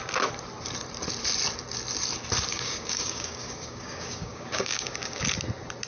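Plastic packaging crinkling irregularly as it is handled, with a few short knocks as a small cardboard jewelry box is moved and set down on the table.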